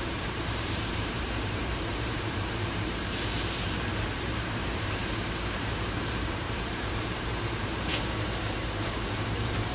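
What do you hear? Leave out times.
Harbor Freight double-action suction-feed airbrush spraying with a steady hiss of air.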